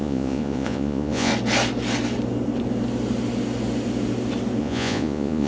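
Steady low machine hum with fixed tones, with a quick cluster of three short noisy sounds about a second in and another short one near the end.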